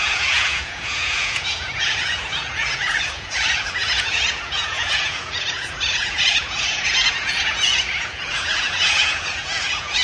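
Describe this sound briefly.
Many birds chirping and calling at once, a dense chorus of short calls over a steady low rumble.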